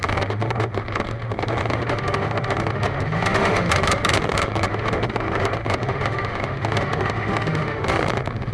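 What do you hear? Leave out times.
Rally car engine running hard, heard from inside the cabin, its note climbing and dropping a few times with the throttle and gear changes. Gravel and stones clatter against the underbody throughout, with tyre and road noise.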